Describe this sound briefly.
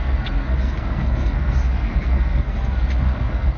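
Steady loud low rumble of outdoor background noise, with scattered short slurping and chewing sounds as razor clams are sucked from their shells and eaten.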